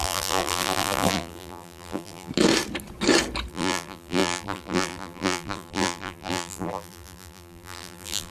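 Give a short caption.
Close-up eating sounds.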